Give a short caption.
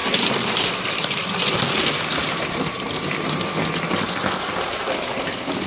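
Lego train running on plastic Lego track, driven by a Power Functions train motor: a steady whir with a faint motor whine and a patter of small clicks as the wheels cross track joints.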